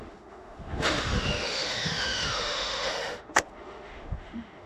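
Okuma Citrix 364 baitcasting reel on a cast, its spool whizzing as braided line pays out. The whir starts about a second in, falls in pitch as the spool slows, and stops abruptly after about two and a half seconds, followed by a single sharp click.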